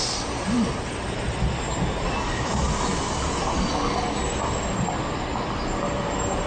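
Low-floor tram running away along street track: a steady low rumble of wheels and motor with occasional knocks. A brief hiss comes at the very start, and a faint high wheel squeal is heard in the middle.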